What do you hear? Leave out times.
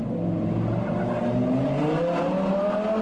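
Lamborghini supercar engines revving and accelerating away one after another, the pitch climbing and dropping with each rev.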